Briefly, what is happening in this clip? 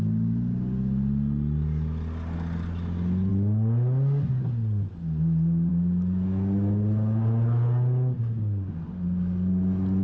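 VAZ-2114 car engine and exhaust pulling away through the gears.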